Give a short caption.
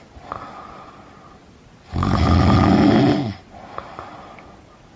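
A man snoring in his sleep.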